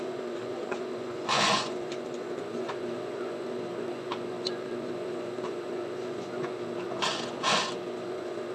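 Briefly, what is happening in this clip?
JUKI industrial sewing machine: the motor hums steadily.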